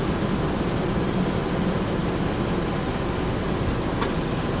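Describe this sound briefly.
Steady low rumble and hiss of background road noise, with a few faint clicks.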